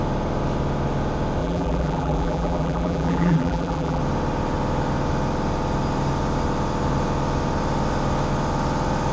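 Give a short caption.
A steady mechanical hum runs throughout.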